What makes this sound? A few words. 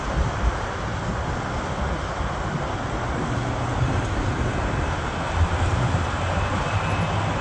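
jet airliner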